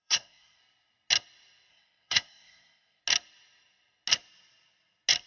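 Ticking: six sharp ticks about a second apart, each with a short ringing tail.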